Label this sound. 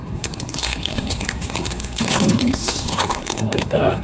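card pack wrapper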